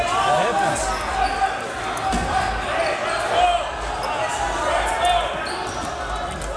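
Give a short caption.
Voices and shouts of players echoing in a large gymnasium, with occasional sharp thuds of dodgeballs striking the hardwood floor.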